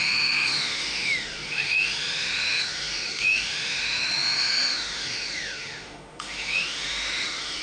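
Handheld electric rotary tool running with a small grinding stone fitted, a high-pitched whine whose pitch rises and falls. It cuts out briefly just past six seconds, then resumes and fades near the end.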